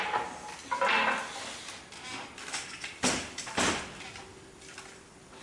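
Traditional Tai wooden handloom being worked: several sharp wooden knocks and clatters, with two strong knocks close together past the middle.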